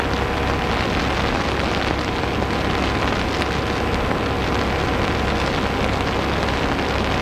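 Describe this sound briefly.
Paramotor engine and propeller running at a steady throttle in flight, a constant drone with a steady hum, mixed with wind noise on the microphone.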